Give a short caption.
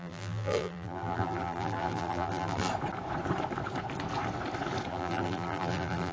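Cooking at a stove: a large aluminium soup pot and its lid clink now and then, and a metal ladle stirs soup as it bubbles in the pot, with scattered sharp clicks of metal on metal. The sound drops out briefly several times between separate takes.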